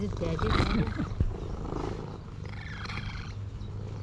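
Orange tabby cat meowing while being petted, two calls that bend in pitch, one about half a second to a second in and another around three seconds in.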